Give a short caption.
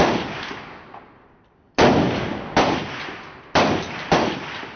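Rifle shots from several shooters firing in turn, about eight loud cracks, each trailing off in a long echo.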